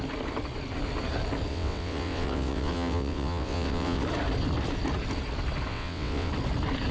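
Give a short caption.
Canyon Grand Canyon hardtail mountain bike rolling fast along a dirt forest trail.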